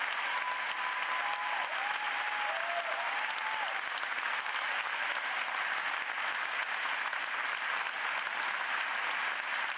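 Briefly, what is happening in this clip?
Large audience applauding steadily in a concert hall.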